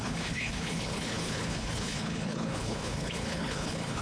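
An engine running steadily, a constant low rumble that cuts in suddenly right at the start.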